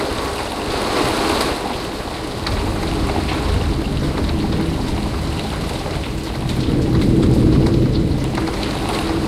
Rain Interior ambience
Interior ambience during rainstorm with pelting rain on window. Some distant thunder rumbles.